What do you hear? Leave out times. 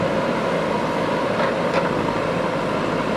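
JCB 3DX backhoe loader's diesel engine running steadily as a continuous drone while the backhoe digs, with a few short, sharp knocks scattered through it.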